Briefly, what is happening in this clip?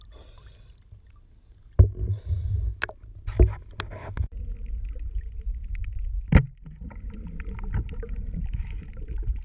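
Water sounds heard by a camera held underwater: low churning and gurgling as it moves through the water, with scattered sharp knocks and clicks.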